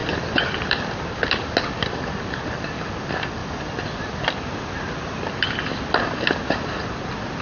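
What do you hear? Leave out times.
A scatter of short, sharp clicks and taps over a steady hiss.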